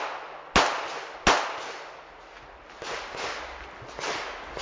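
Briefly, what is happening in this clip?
Rapid 9mm pistol fire from a Smith & Wesson M&P9 Pro shooting a practical-shooting stage.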